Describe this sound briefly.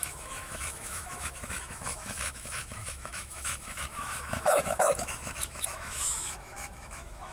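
Dog panting steadily and rapidly, close by, with a few short louder noises breaking in now and then.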